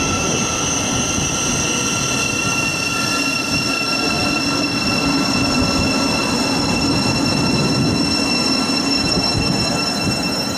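Great Northern Class 717 electric multiple unit running past, a steady high-pitched whine held over the low rumble of its wheels on the rails.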